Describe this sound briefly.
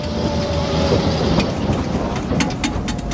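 WWII-era military vehicle driving slowly across a Bailey bridge: a steady rumble with many sharp clatters and knocks from the tyres rolling over the loose wooden deck planks. Over it runs a drivetrain whine that sinks slowly through most of the pass.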